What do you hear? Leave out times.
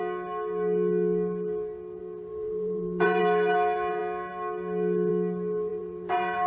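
Large church bell tuned to F3, cast by Grassmayr in 2011, swung electrically in full-circle style.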